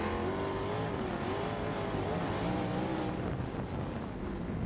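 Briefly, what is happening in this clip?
Outlaw sprint car's V8 engine at racing speed, heard from inside the cockpit.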